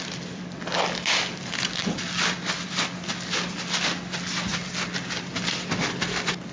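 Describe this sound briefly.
Plastic cling wrap crinkling and crackling as it is peeled off a foam meat tray of raw beef.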